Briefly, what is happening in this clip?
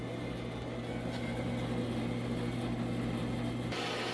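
Carolina HD10 metal-cutting band saw running: a steady electric-motor hum with the blade whirring.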